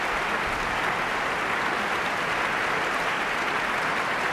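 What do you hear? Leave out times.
Large concert-hall audience applauding.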